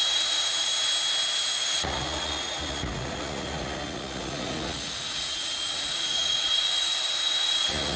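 Jet turbine engine of a jet-powered drag car running loud with a steady high-pitched whine. Its deep rumble swells and drops abruptly several times.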